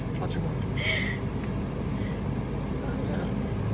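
Steady low hum of a car's engine idling, heard from inside the cabin while the car stands still.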